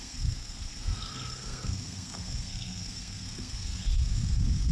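Steady outdoor chorus of insects, with a low rumble on the microphone that grows louder about four seconds in.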